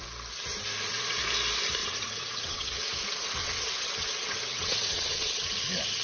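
Chunks of beef chuck sizzling steadily as they sear in hot oil in an electric pressure cooker on sauté mode. The sizzle starts abruptly just after the beginning.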